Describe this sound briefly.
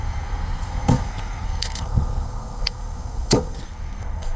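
Thrown knives striking wooden target boards: several sharp thunks.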